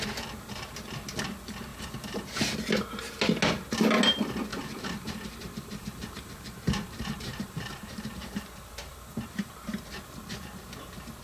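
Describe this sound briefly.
A block of mozzarella rubbed against a small cone-shaped metal grater, making a soft, rapid scraping.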